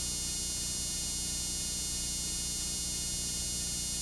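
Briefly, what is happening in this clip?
Steady electrical hum and buzz with no other sound, the line noise of a blank stretch of an old video transfer.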